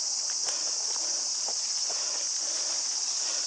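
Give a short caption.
A steady, high-pitched chorus of summer insects, cicadas, over scattered rustles and crunches of dry leaf litter and soil as a gloved climber grips and scrambles up a steep earthen slope.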